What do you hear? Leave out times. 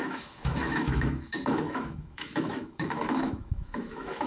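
A metal ladle stirring boiling liquid in a metal pot, scraping and knocking against the pot's sides and bottom in irregular strokes.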